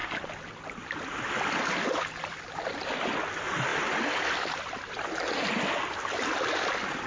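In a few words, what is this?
sea waves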